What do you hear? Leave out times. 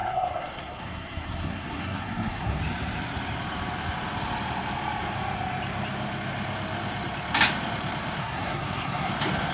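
Kubota L50 turbo tractor's diesel engine running under load while its front blade pushes and levels loose soil.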